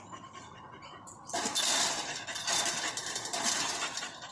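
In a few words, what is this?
chain-link fence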